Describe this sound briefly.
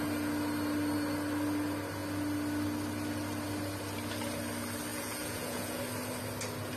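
Komatsu PC200-6 excavator's diesel engine and hydraulics running steadily under work, a low hum with tones that fade and return as the arm swings.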